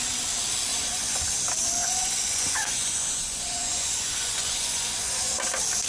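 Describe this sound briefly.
A click.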